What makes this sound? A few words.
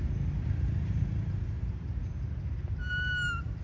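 animal call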